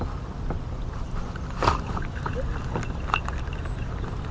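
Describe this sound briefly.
Steady low rumble of wind buffeting the camera microphone, with scattered faint clicks and knocks from a spinning reel being cranked on a lure retrieve.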